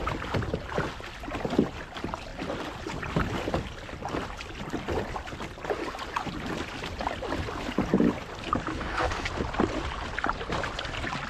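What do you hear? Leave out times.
Sea water lapping and splashing against the hull of a Viking Profish Lite 400 sit-on-top kayak in irregular slaps, with wind rushing on the microphone.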